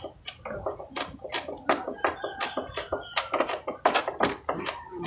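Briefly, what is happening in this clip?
Kitchen knife chopping green chili peppers on a wooden cutting board.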